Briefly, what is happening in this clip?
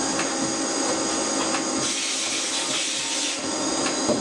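Mazak QT-250 CNC lathe running.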